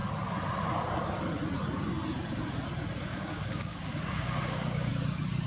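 Motor vehicle engine running steadily, dipping briefly about four seconds in and swelling again.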